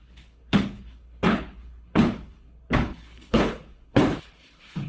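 Open palm slapping down hard on the top panel of an IKEA KALLAX particleboard shelf unit, eight heavy thuds a little under one a second, driving the panel down onto its wooden dowels.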